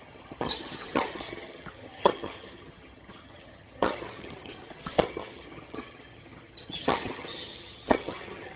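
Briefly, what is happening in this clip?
Tennis ball struck by racquets and bouncing on an indoor hard court during a rally.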